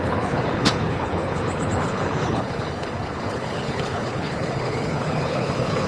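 Steady hum of distant city traffic, with a single sharp click about half a second in and a quick run of faint high chirps about one and a half seconds in.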